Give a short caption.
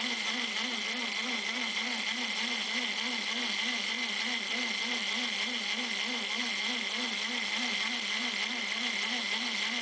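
Logan-built metal lathe running under power while a parting tool cuts cast iron.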